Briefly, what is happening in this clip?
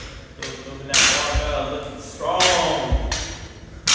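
Barbell with bumper plates and a kettlebell set down on a rubber gym floor over and over during high pulls.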